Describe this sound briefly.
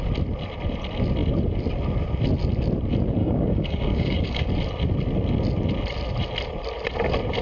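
Steady rumble of a bicycle riding over a paved street, tyre and wind noise picked up by a camera mounted on the bike.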